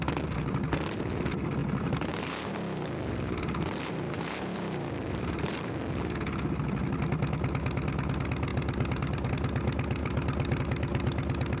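2013 Harley-Davidson Street Glide's V-twin idling with a pulsing beat through its chrome exhaust. It is revved twice about two and a half seconds in, settles back to idle, and the sound cuts off suddenly near the end.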